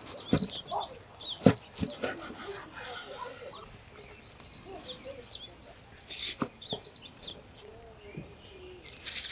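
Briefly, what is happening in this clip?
A kitchen knife cutting an egg-battered Monte Cristo sandwich on a wooden cutting board: scraping strokes and sharp knocks of the blade against the board. Birds chirp in the background.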